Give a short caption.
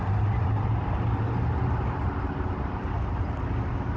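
Passing road traffic.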